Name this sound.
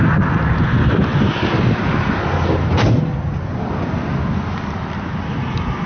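wind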